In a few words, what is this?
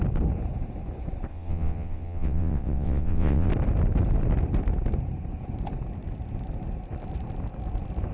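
wind noise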